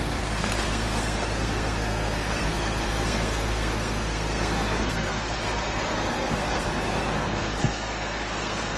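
Steady low road and engine noise of a Vauxhall Monaro V8 heard inside the car's cabin while driving downhill, easing slightly about halfway through.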